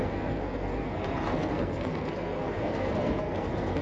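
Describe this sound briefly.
Steady engine and road noise heard from inside a moving bus, a continuous rumble with a few faint rattles.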